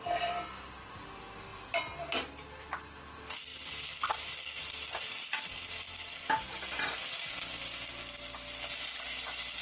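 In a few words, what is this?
frying onions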